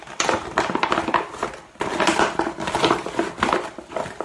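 Plastic mesh zipper file bag crinkling and rustling as it is handled and pressed into shape by hand, in short irregular crackles.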